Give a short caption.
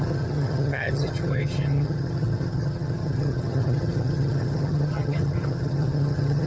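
Car engine and tyre noise heard inside the cabin while driving on a snow-covered road. The engine's steady drone steps up and down in pitch a few times.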